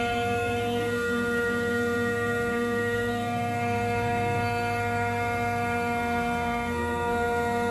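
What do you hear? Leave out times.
CNC milling machine spindle whining steadily while a three-flute end mill takes an adaptive clearing cut across an aluminium block, with a low rumble of the cut beneath. The pitch of some overtones steps slightly a few times as the cut moves across the part.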